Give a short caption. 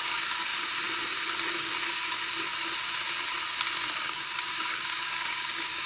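Glass electric kettle heating water and melting ice, giving a faint, steady sizzling hiss as it works toward the boil.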